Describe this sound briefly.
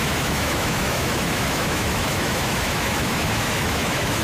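Multiple rocket launchers firing a salvo: a steady, loud roar of rocket motors as rockets leave one after another without a break.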